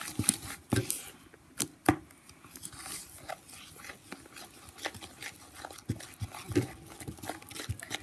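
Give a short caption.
A plastic spatula stirring and folding thick, nearly set slime in a bowl: irregular knocks and scrapes against the bowl with sticky pulling sounds.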